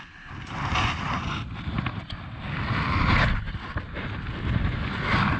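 Wind buffeting the camera's microphone and jacket fabric rustling against it: an uneven rumble that swells in surges about half a second in, around the middle, and near the end.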